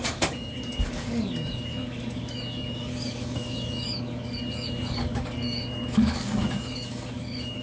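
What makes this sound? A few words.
chick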